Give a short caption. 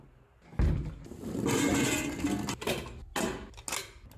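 Kitchen food-prep sounds.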